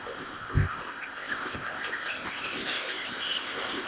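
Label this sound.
bird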